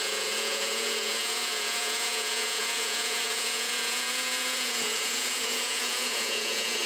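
Electric blender motor running at a steady pitch on a thick, layered shake. The ingredients are not mixing because there is no liquid at the bottom of the jar under the muffin.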